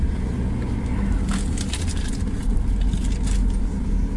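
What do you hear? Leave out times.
Car cabin noise while driving: a steady low rumble of road and engine, with a few faint clicks here and there.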